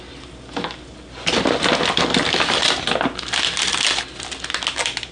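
Plastic ration packaging crinkling as it is handled: a small click at the start, then a dense run of crinkling lasting about three and a half seconds.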